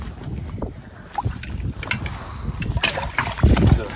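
Icy water sloshing and splashing in a tire stock tank, with ice pieces knocking, as a hand works in the water and pulls up the failed float valve. Wind buffets the microphone, with a loud gust near the end.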